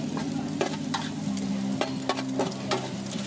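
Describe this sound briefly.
A metal spatula scraping and clanking against a large metal wok while egg noodles and vegetables are stir-fried, with quick, irregular clanks over a steady sizzle. A steady low hum runs underneath.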